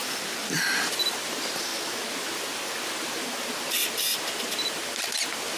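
Steady hiss with brief rustles and clicks from a hand-held camera being handled and moved close in. A quick cluster of sharp clicks comes near the end.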